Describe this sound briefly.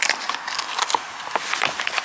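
Birch bark being peeled by hand from a small birch trunk: dry crackling and crinkling as the bark splits and lifts away.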